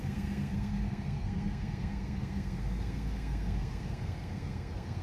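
Car engine and tyre noise heard from inside the cabin while driving up a parking-garage ramp: a steady low rumble.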